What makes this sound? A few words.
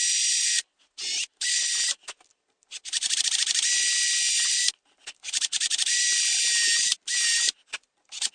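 cordless drill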